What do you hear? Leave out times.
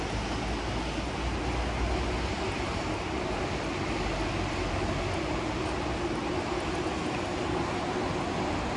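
City street traffic.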